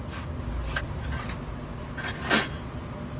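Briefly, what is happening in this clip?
Steel clanks and knocks as a heavy square steel tube post with welded plate flanges is handled on a steel welding table.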